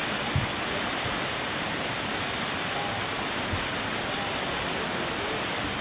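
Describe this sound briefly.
Gugok Falls, partly frozen, with water still pouring down through a curtain of ice: a steady, even rushing hiss.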